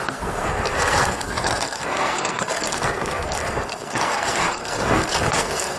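Spark plug wrench working a spark plug out of a motorcycle cylinder head: irregular metal scraping and rustling with a few sharp clicks. The plug is being removed to check its colour for a lean mixture.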